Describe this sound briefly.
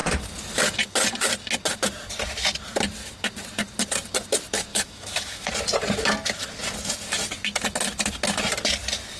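Small trowel and gloved hand working wet deck mud around a plastic shower-drain flange.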